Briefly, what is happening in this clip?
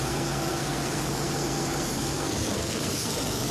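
Small single-cylinder go-kart engines running steadily at speed, loud, with a steady rush of noise over them.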